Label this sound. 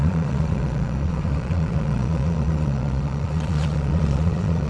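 backhoe engine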